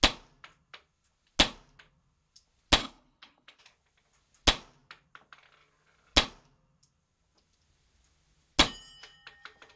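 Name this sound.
pistol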